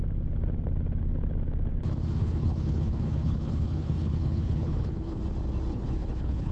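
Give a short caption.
Harley-Davidson Street Glide Ultra's V-twin engine running on the road.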